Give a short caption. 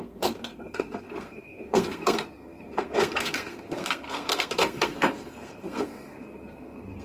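Stiff plastic body shell of an Arrma Senton 1/10 short-course truck being handled and lifted off the chassis: an irregular run of clicks, taps and plastic crackles.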